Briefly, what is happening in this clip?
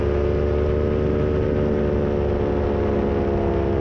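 Paramotor engine and propeller running steadily in flight, a loud constant drone whose pitch wavers gently up and down with small throttle changes.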